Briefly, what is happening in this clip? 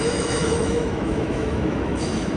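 New York City subway train running through a tunnel, heard from inside the car: a steady rumble of wheels on rail.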